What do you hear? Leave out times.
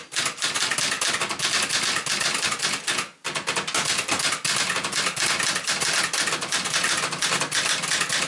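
Brother Prestige 688 Tabulator portable manual typewriter being typed on.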